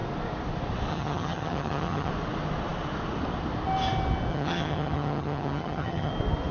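Steady low rumble of a Shimabara Railway Kiha 2550 diesel railcar idling while stopped at the platform, with two short clicks about halfway through.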